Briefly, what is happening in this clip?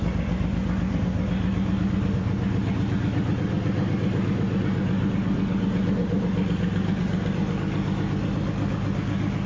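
Honda VTX1800's big liquid-cooled V-twin idling steadily, with an even low pulsing beat.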